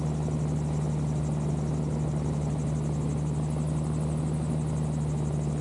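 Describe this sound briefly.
Turbocharged Rotax 915iS four-cylinder engine and pusher propeller of an AutoGyro MTOsport gyroplane running steadily in flight, close up from a camera on the wheel pant, with wind rush.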